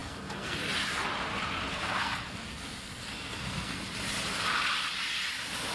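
Electric Nissan Leaf driven hard through a cone course on a wet, sprinkler-soaked sealed surface. There is no engine note, just tyre hiss and scrub on the wet seal, swelling several times as the car turns.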